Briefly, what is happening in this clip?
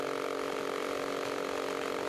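Racing kart engine running flat out at a steady high pitch.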